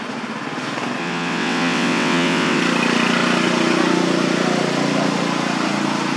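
An engine hum with a steady pitch, growing louder from about half a second in and fading toward the end, as of a motor vehicle passing.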